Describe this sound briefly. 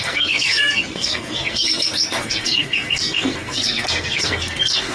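Many caged songbirds chirping and whistling at once, a dense chorus of overlapping short calls.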